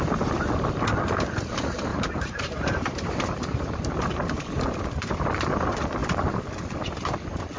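Fishing boat in a heavy swell: a steady low rumble of wind and water washing along the hull, with frequent sharp clicks and knocks from gear on deck.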